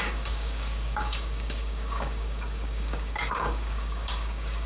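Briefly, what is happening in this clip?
A spoon stirring and scraping noodles and vegetables in a pan on the stove, with a faint steady sizzle underneath.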